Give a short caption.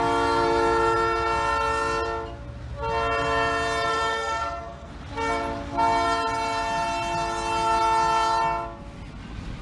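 Ferromex diesel locomotive's air horn sounding about seven blasts, some long and some short, as the locomotive passes. A steady low rumble of the train on the rails runs underneath.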